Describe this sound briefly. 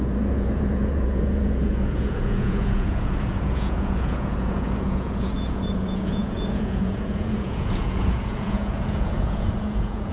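Motorcycle engine running steadily at road speed with wind and road noise, heard from on the moving bike.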